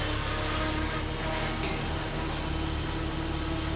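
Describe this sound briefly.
Case 1845 skid steer's diesel engine running steadily under load while its loader lifts a car body on a chain, with a few sharp metallic clanks.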